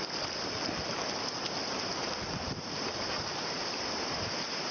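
Steady rush of river rapids, whitewater churning around a racing tandem paddle boat as it runs the rapid.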